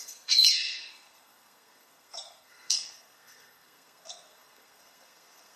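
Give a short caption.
African grey parrot calling.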